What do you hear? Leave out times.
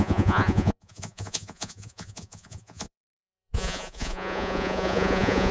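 A small fishing boat's engine running steadily while the boat is under way.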